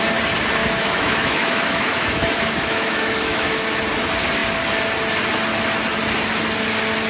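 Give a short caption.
Automatic horizontal baler running.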